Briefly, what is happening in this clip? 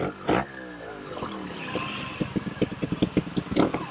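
Trials motorcycle engine revving in short bursts as the bikes pick their way up a rocky section, with knocks and clatter from the tyres and frame striking rock.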